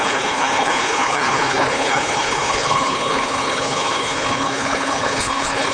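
Countertop blender running steadily as it purées frozen banana pieces with almond milk into banana ice cream, its motor whirring with the jar contents churning.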